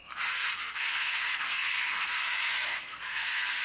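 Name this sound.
macaw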